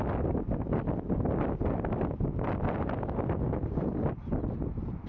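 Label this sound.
wind noise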